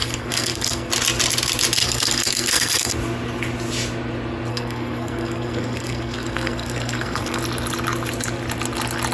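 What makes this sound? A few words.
kitchen cooking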